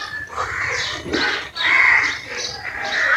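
Birds calling in the background: a run of short, irregular calls.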